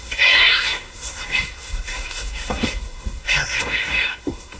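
Domestic cat meowing: two drawn-out, wavering meows, one about half a second in and a longer one about three and a half seconds in, with fainter cries between.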